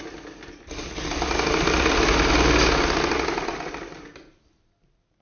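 Small sewing machine running, stitching a thick frill onto a frock. It dips briefly about half a second in, then runs again louder and stops about four seconds in.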